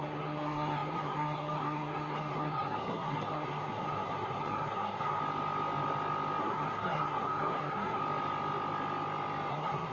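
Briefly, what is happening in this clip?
Steady hum of running aquarium equipment, a constant low drone with a higher steady whine over a light hiss.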